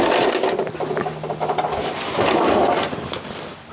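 A hard plastic toy karaoke machine being pushed and slid across a cutting mat: a few sharp knocks at the start, then scraping and rustling with scattered clicks, fading near the end.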